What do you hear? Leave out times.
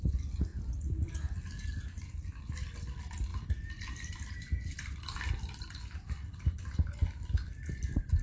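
Milk pouring in a thin stream through a stainless-steel mesh strainer into a glass bowl of beaten eggs, splashing and dripping, with many soft low knocks throughout.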